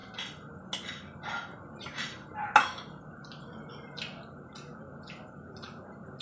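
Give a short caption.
Eating noodles with a fork and spoon: a string of short, quiet clicks and taps of cutlery on a plate and bowl, mixed with chewing.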